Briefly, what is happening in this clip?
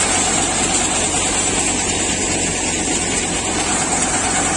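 Tractor-driven J.S. multicrop thresher running steadily while threshing urad: a constant loud machine noise of the threshing drum and fan, with the tractor engine running under it. It stays even throughout, with a steady hum.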